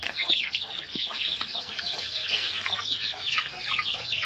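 A flock of chickens calling over one another: a dense, unbroken run of short, high, falling peeps.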